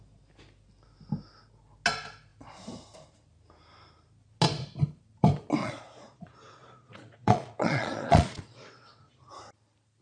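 A small riding-mower tire being worked by hand over its wetted rim on a tire-changer stand: a scattered series of short rubbing and handling sounds and light knocks of rubber and metal, loudest about four and a half and seven and a half seconds in.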